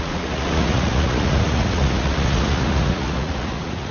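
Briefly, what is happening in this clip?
Sea surf washing against the rocks of a breakwater.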